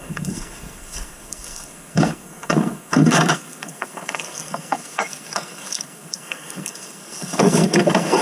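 Irregular knocks, clicks and rattles of gear being handled in a small boat, with loud thumps about two and three seconds in and a rustling shuffle near the end.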